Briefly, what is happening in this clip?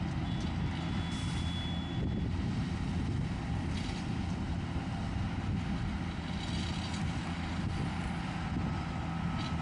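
Deutz 6160P tractor engine running steadily under load while it pulls a Lely Welger RP 245 Profi baler-wrapper that is baling silage.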